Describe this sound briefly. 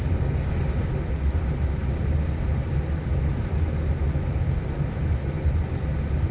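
Steady flight-deck noise inside an Airbus airliner taxiing after landing: the engines at idle and the aircraft's own running give a constant low rumble under an even hiss.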